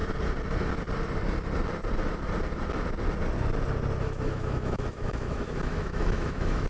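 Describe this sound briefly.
Motorcycle under way on the road: engine and a steady rush of road and wind noise at the camera, loud.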